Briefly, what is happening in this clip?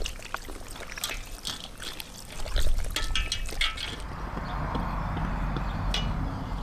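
Water from a garden hose pouring and splashing into a metal bowl as raw quail are rinsed by hand.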